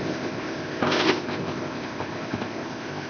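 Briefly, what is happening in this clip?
Hydraulic excavator at work in logging: diesel engine running steadily with a steady whine, and a few sharp knocks and clanks.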